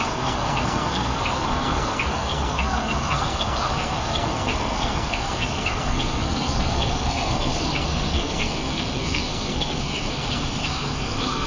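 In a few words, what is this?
chirping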